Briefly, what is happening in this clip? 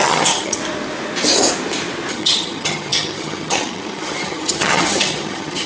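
Close-up eating sounds.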